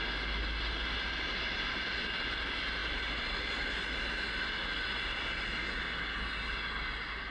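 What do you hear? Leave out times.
TEP60 diesel locomotive passing with its passenger train.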